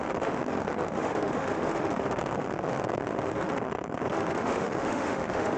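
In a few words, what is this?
ATV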